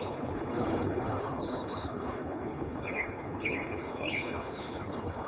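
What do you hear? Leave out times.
Several songbirds singing against a steady low background hum.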